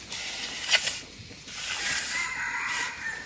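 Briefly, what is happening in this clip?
Hoe scraping and pushing wet concrete along a shallow trench in a series of separate strokes.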